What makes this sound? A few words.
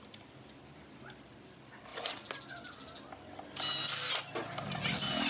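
drill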